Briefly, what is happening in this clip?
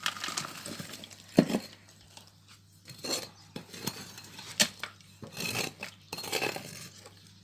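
A metal tool scraping and knocking through charcoal embers and ash in a clay pit oven, raking the coals over a loaf, with irregular scrapes and clinks of the coals.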